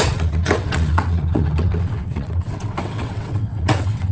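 Small cardboard box being handled and opened by hand: scattered sharp taps, clicks and scrapes of card, the loudest right at the start and another just before the end, over a steady low hum.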